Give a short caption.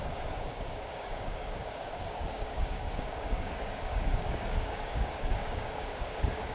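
Passenger train carriage running along the track at speed: a steady rumble of steel wheels on rail with irregular clacks and knocks over the joints. Wind buffets the microphone held out of the window.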